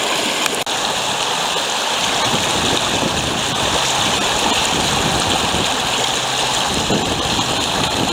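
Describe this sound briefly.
Shallow river water running over rocks in small rapids: a steady wash of splashing water noise.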